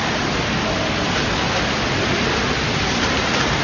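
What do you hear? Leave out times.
Steady splashing hiss of water spilling down a stepped, tiled indoor fountain cascade, with the murmur of a large indoor hall behind it.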